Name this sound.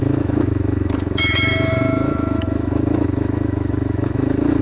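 motorcycle engine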